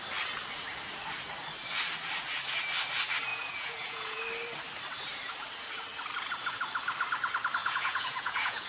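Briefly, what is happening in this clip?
Nature ambience of insects and birds.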